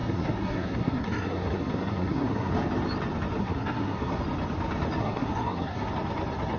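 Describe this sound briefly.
Shantui DH17C3 crawler bulldozer's diesel engine running steadily under load with its steel tracks clanking, as the dozer pushes and spreads dirt with its blade.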